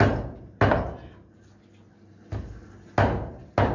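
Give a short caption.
About a dozen sharp knocks or clatters, spaced irregularly, each ringing on briefly.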